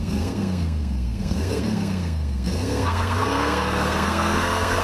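Car engine accelerating hard, its revs climbing and dropping several times in quick succession as it shifts up through the gears. About three seconds in it settles into a longer, higher pull with more exhaust and road noise.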